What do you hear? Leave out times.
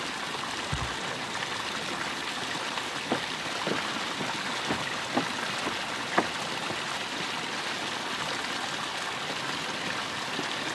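Steady hiss and trickle of water from the Sizzling Basin hot spring and its runoff channel.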